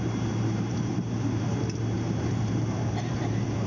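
Steady cabin noise inside a Boeing 777-300ER taxiing after landing: a constant low hum under a broad rumble, from the engines at taxi power and the cabin air system.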